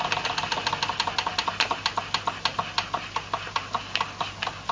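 Jensen 35 toy steam engine chuffing after being turned over, its exhaust beats quick at first and spacing out steadily as it slows. It is running down: the boiler does not yet have enough steam to keep it going.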